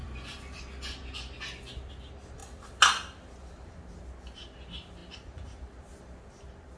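A puppy gives one short, sharp yip about three seconds in, with faint scuffling of paws on a shaggy rug before and after it.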